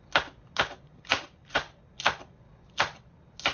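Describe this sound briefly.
Knife chopping food on a cutting board.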